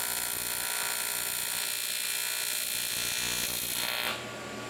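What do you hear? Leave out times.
TIG welding arc buzzing steadily while fusion-welding an aluminum lap joint without filler rod. A quieter hum comes first.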